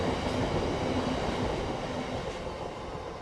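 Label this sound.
freight train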